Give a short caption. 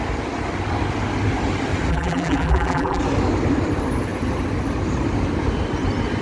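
Road traffic on a city boulevard: a steady hum of engines and tyres, with several cars passing close by in slow swells of sound.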